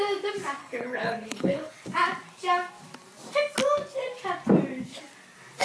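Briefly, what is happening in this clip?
Children's voices calling out and exclaiming during play, broken by sharp knocks of plastic mini hockey sticks striking the puck and each other.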